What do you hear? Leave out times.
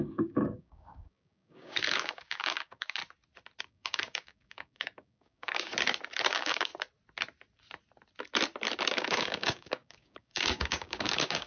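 Snack packaging crinkling and tearing open in several bursts.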